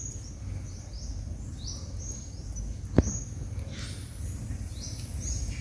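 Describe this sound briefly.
Outdoor ambience.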